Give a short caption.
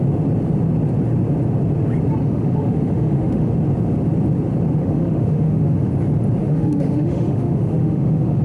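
Jet airliner cabin noise in flight: engines and airflow make a constant low drone, with a few faint clicks.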